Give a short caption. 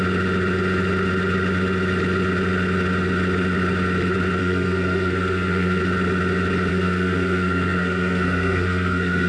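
Simson Schwalbe KR51/2's 50 cc single-cylinder two-stroke engine running steadily at cruising speed.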